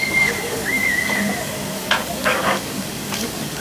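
A violin played haltingly in a high register: a thin held note that breaks off about half a second in, then a shorter wavering note about a second in. A sharp click follows about two seconds in.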